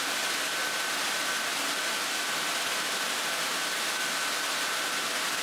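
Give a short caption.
Sino Star C7 brush car wash machine running.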